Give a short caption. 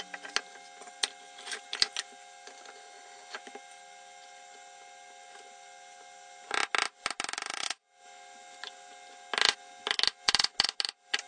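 A small hammer tapping small nails into a 6 mm plywood box, sharp taps in quick runs with pauses between, over a steady hum.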